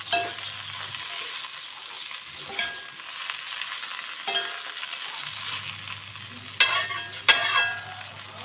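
Water spinach sizzling in an aluminium wok as a metal spatula stirs it, with scrapes and clinks against the pan. A louder run of ringing clatter comes about two-thirds through and again near the end.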